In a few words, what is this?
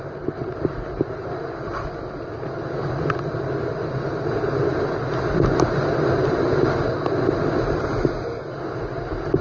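skis on snow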